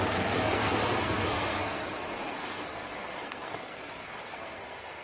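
Diesel-electric locomotive T478.2065, a Czech T478.2 'Bardotka' with a ČKD six-cylinder engine, and its train going away: the low engine rumble dies out about one and a half seconds in while the rolling noise fades steadily, with a thin high tone slowly falling in pitch.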